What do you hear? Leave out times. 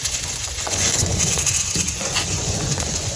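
Raw chicken wings sizzling lightly on a wire grill basket set on a hot wood stove. Scattered small clicks come as more wings are laid on the grill.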